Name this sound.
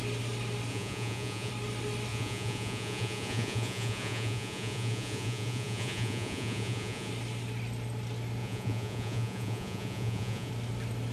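diesel locomotive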